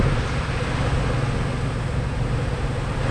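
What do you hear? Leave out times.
Street traffic: cars running along a city road.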